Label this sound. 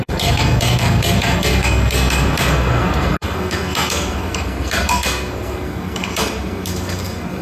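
hand tools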